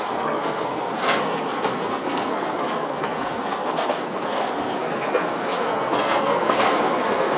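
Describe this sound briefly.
Narrow-gauge steam locomotive whistle.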